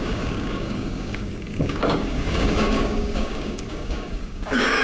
Stasi Archive, Halle-Neustadt
Stasi, archive, Halle-Neustadt, DDR, files, Background Listening Post
Halle, Germany, September 2010